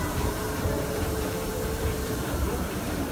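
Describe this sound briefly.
Disneyland Railroad train rolling along the track: a steady rumble of wheels on rail.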